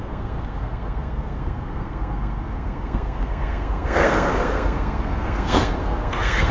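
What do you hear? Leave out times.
Motorcycle running along at low speed with a steady low rumble of engine and wind.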